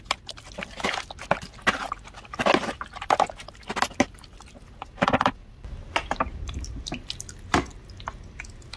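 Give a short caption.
Metal spoon stirring raw chicken pieces and sliced onion through a wet marinade in a plastic tub: squishing with irregular clicks and scrapes of the spoon against the container.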